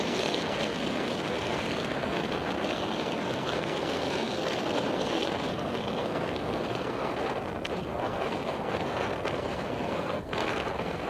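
Wind buffeting a helmet-mounted camera's microphone while the horse moves at speed across open ground: a loud, steady rush of noise, briefly dipping near the end.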